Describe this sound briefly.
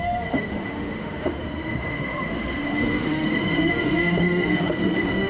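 Southern Class 377 Electrostar electric multiple unit pulling away.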